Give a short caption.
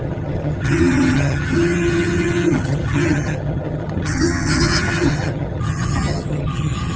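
Small electric motors of a Huina 1593 RC excavator whining in a string of short bursts as the boom, arm and bucket move while digging. Each whine rises, holds and drops away, over a steady low rumble.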